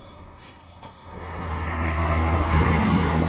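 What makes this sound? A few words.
motor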